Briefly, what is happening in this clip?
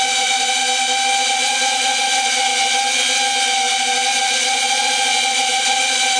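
Hover Passport camera drone's motors and propellers whining at a steady pitch in flight, with a couple of slight wobbles in pitch as it changes speed.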